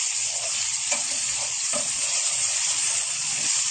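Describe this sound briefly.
Diced onion and tomato sizzling in oil in a non-stick frying pan, the tomatoes cooking down as they are stirred with a wooden spoon. A steady hiss.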